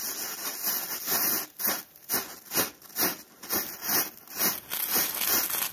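A chain of matchsticks catching one after another, their heads flaring in a fizzing hiss that surges about twice a second.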